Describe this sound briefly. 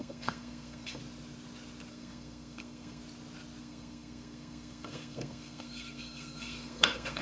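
Kitchen knife slicing a ripe banana on a wooden cutting board: scattered sharp taps of the blade against the board.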